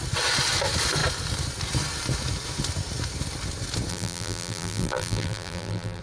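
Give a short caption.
Beef tenderloin steak sizzling in a hot pan.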